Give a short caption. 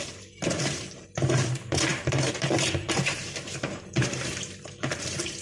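Wooden spoon knocking and scraping against a plastic basin and the rim of an aluminium pot as chopped greens are pushed into the pot.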